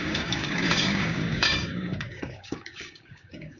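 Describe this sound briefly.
Loud, steady rubbing and scraping as hands work the chrome rim of a spoked motorcycle wheel.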